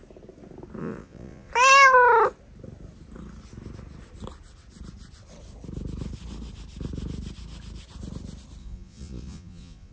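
Domestic cat purring in a soft, rhythmic rumble as it is stroked, with one short meow about one and a half seconds in.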